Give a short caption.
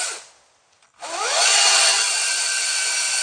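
Chainsaw cutting through a log, each stretch starting louder before settling into a steady run.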